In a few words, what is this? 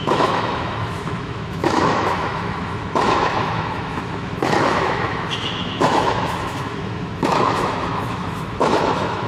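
tennis ball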